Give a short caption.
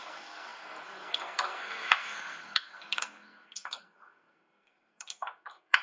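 Many sharp metallic clicks of an open-end wrench on the ball-stud mount of a Honda BR-V tailgate gas strut as it is turned.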